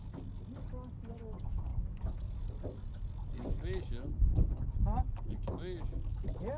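Wind buffeting the microphone and river water moving around a small aluminium boat, a steady low rumble that swells about four seconds in. Over it come several short calls that rise and fall in pitch, bunched in the second half.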